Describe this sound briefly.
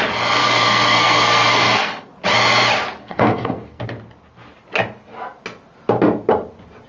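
Smeg immersion blender on its chopper attachment mincing onion chunks.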